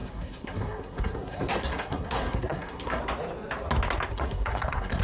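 Foosball in play: irregular sharp knocks and clacks of the ball struck by the plastic men and rods banging against the table, with a quick cluster of hits about four seconds in, over the murmur of a crowd talking.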